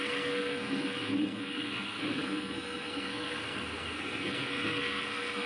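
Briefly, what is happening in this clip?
Electric single-head concrete floor grinder grinding a cast concrete floor as it is pushed back and forth, with its mounted shop vacuum running to pull up the dust. A loud, steady machine noise with a constant hum under a hiss, unchanging throughout.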